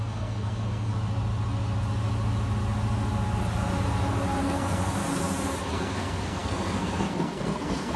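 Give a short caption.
A train approaching and passing close by.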